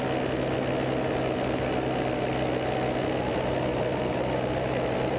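Paramotor engine and propeller running steadily in flight, a constant loud drone close to the motor.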